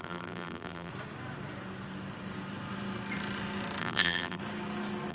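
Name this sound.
hammer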